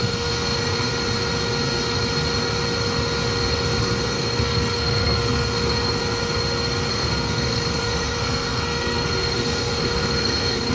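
Bee vacuum running steadily through its corrugated hose, a constant motor whine over a rush of air.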